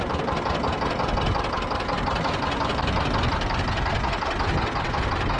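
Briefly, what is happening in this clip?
Small engine driving a roadside sugarcane juice crusher, running steadily with an even, rapid knock.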